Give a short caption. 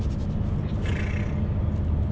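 Steady low rumble of a DAF XF 530 truck's engine and road noise, heard from inside the cab.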